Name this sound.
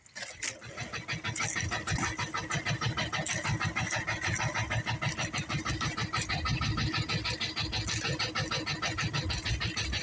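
boat engine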